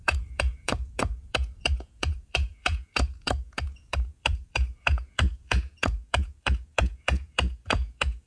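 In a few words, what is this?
wood chopping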